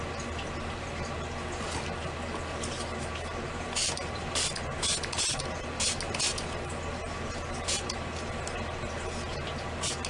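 Hand-pump spray bottle misting water in about seven short, uneven hisses, starting about four seconds in. The bottle has 'really just about had it'.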